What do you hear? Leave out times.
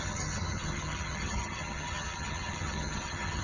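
A Porsche 986 Boxster's flat-six idling under a loud steady hiss, which is taken for a vacuum leak at the intake.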